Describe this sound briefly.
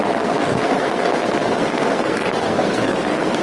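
Steady tropical rain falling on pavement and puddles, with scattered drip ticks, as a heavy downpour begins to ease.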